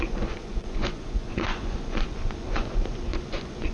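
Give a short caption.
Chewing a mouthful of baked frozen pizza crust, heard close to the mouth: irregular crisp crunches and wet mouth clicks.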